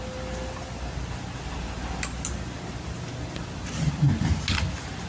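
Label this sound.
computer mouse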